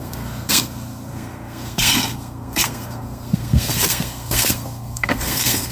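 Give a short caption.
A wooden stick raking and scraping loose-fill attic insulation aside, in many short, irregular scraping strokes.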